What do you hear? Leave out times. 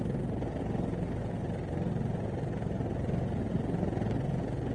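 Rescue helicopter hovering close overhead: a steady, loud drone of rotor and engine.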